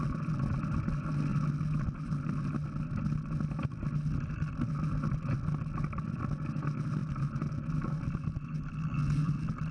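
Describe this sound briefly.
Mountain bike ridden fast over a dirt trail, heard from a camera on the bike: a steady rumbling drone of tyres, rattling parts and wind on the microphone, with a constant low hum.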